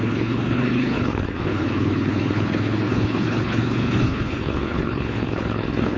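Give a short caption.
Triumph Scrambler 1200 XC's 1200 cc parallel-twin engine heard from the saddle while riding, its revs climbing, falling back and climbing again several times.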